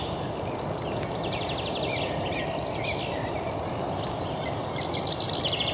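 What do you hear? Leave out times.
Wild birds chirping and singing in short high phrases, some calls quick repeated notes and others brief rising whistles, over a steady low background hum.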